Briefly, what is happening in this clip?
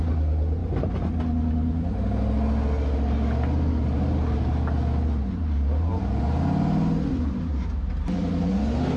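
Rock crawler's engine running under load as it crawls over boulders, the throttle rising and falling again and again, with a few sharp knocks from the rocks and chassis.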